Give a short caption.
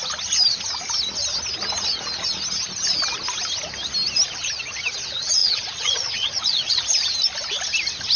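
A flock of white-eyes (pleci, Zosterops) chirping and twittering together, many rapid high chirps overlapping without pause, over a steady trickle of running water.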